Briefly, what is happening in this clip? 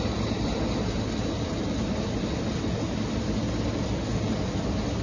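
New Holland combine harvester running while its pickup header lifts windrowed barley into the feeder: a steady engine and machinery drone with a constant low hum.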